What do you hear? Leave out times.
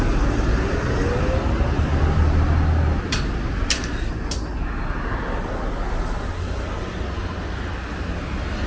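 Street ambience with passing road traffic: a steady rumble of vehicles.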